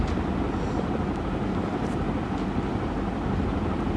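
Steady low background noise, a faint rumbling hiss, with a few faint ticks.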